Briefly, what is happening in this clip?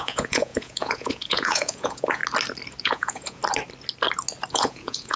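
Close-miked chewing of an edible chocolate bar made to look like a bar of soap, with dense, irregular small mouth clicks throughout.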